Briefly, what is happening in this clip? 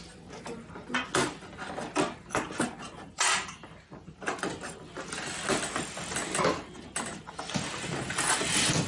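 Pet-food packaging being opened and handled at a table: paper and cardboard rustling and crinkling, with scattered sharp clicks and taps.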